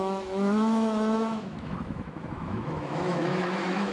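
A rally car's engine at high revs passing close, its pitch dipping briefly and then climbing for about a second and a half before the sound cuts off. A second rally car follows, its engine fainter and more mixed with noise.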